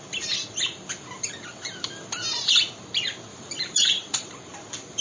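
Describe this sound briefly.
Budgerigar chirping and warbling.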